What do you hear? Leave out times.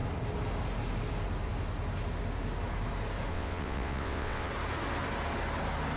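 A TCDD DE 22000-class diesel-electric locomotive runs past at close range with its engine running steadily, and its passenger coaches roll by behind it. The sound grows fuller as the coaches pass.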